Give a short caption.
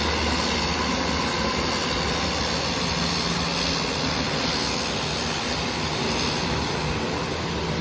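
Single-engine floatplane's engine and propeller running steadily as it taxis away across the water, the sound slowly fading as it moves off.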